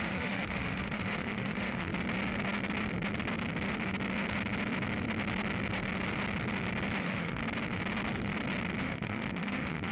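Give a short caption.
Skateboard wheels rolling, heard from a camera mounted on the board.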